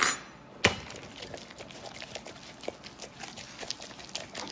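Scattered rustling, crunching and small clicks of a shark hand puppet rooting through food on a plate, with a short noisy burst at the start and a sharp knock about a second in.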